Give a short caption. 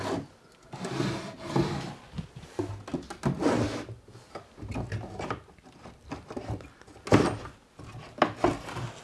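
Small wooden drawers of an old secretary desk being pulled out and pushed back, dry wood rubbing and scraping in a series of short strokes, with a few sharp knocks.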